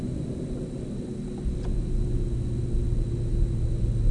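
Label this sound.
motor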